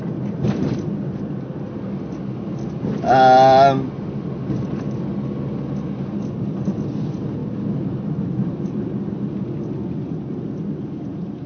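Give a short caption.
Car engine and road noise heard inside the cabin while driving, a steady low rumble, with keys jingling lightly now and then.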